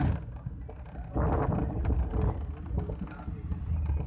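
Road and engine noise heard from inside a moving car, a steady low rumble with a louder rushing swell about one and a half seconds in that lasts about a second.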